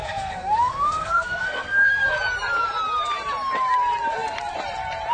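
An emergency vehicle's siren wailing: a quick rise in pitch about half a second in, a long slow fall, then another rise near the end. People's voices are heard underneath.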